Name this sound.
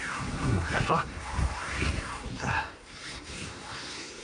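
wind noise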